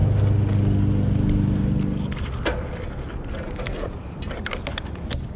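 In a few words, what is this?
vehicle engine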